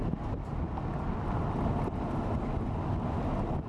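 Steady low rumble and rushing noise inside a car, with wind buffeting the microphone; it dips briefly near the end.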